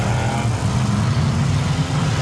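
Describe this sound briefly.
Engines of several demolition derby stock cars running loudly together and revving.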